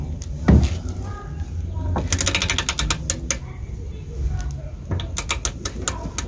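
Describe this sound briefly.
Click-type torque wrench on a car lug nut set to 140 foot-pounds: knocks and clicks as the socket is seated and the wrench is pulled.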